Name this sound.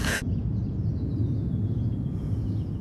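bedclothes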